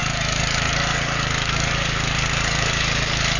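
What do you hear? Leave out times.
Honda FJ500 power tiller's single-cylinder four-stroke engine running steadily under load while its rotary tines churn through soil.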